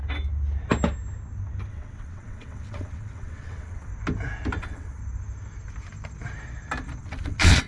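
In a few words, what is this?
impact wrench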